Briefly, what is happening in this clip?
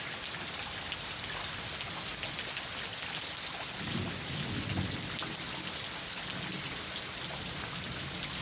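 Heavy rain falling steadily on lawn, street and plants: a continuous, even hiss of countless drops.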